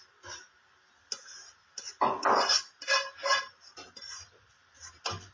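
Plastic spatula scraping and knocking inside a nonstick frying pan as wet squid in sauce is pushed out onto a plate: irregular scrapes and clinks, the loudest cluster a little over one and a half seconds in.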